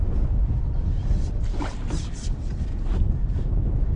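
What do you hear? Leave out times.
Strong wind buffeting the microphone.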